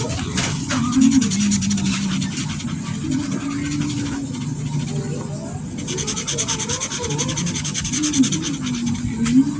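Felt-tip marker rubbing back and forth on paper as a drawn triangle is coloured in: a continuous scratchy scribbling. Faint voices are heard in the background.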